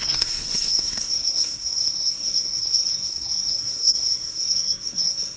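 Insects trilling steadily: one continuous high-pitched chirr.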